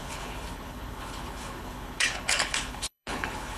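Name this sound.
ratchet wrench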